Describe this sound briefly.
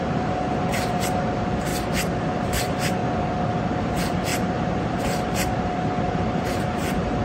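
Magic: The Gathering cards, many of them foil, being slid one at a time from the back of a hand-held stack to the front.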